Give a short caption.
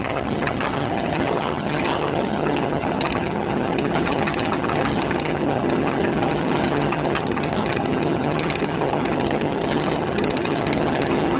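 Steel-wheeled narrow-gauge mine car rolling and rattling along the track behind a 1926 Whitcomb 4-ton storage battery locomotive, heard from on board, with frequent clanks and clicks.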